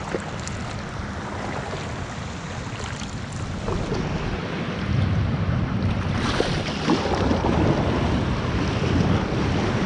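Small sea waves washing and breaking around shoreline rocks and a cobble beach, with wind buffeting the microphone. The surf grows louder about halfway through as the kayak closes in on the breaking water.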